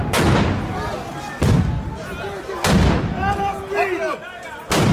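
Concussion (stun) grenades going off in a volley: about five sharp, loud bangs, each echoing off the street, with people shouting between the blasts.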